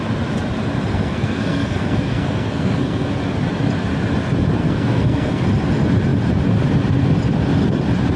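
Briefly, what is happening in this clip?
Train running along the track.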